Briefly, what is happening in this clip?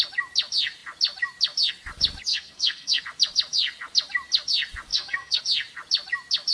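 Java sparrow singing.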